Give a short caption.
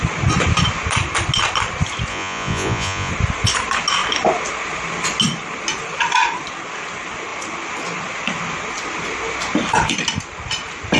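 Metal forks clinking and scraping against ceramic plates in short, irregular clicks, with soft chewing sounds in between.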